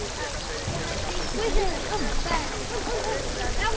Perugia, Italia - the fountain few hours later
Perugia, Italy, 22 May 2014, ~18:00